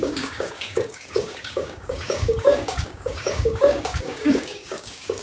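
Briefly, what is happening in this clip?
A grey wolf-like dog lapping from a metal bucket.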